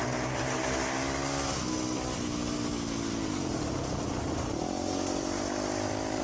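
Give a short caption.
Voge 300 Rally's single-cylinder engine running under way on a gravel track, its pitch rising and falling over and over as the throttle opens and closes and gears change.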